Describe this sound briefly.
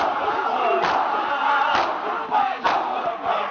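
Large crowd of men performing matam, beating their bare chests with their hands in unison.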